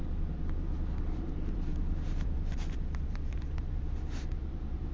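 Steady low background rumble, with scattered faint clicks and a few brief rustling sounds.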